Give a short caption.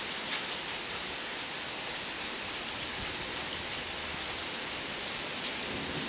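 Steady rain falling.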